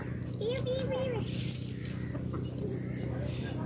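Backyard chickens crowding round scattered feed, with one short call about a second in and light scratching and pecking sounds.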